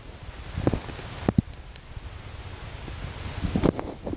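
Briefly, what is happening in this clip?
Scattered clicks and knocks at irregular times as the plastic leaf blower housing and small tools are handled.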